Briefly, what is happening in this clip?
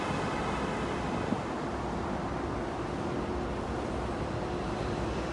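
MTR East Rail Line electric train running out of the platform.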